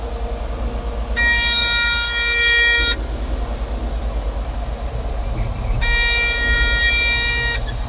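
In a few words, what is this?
motor grader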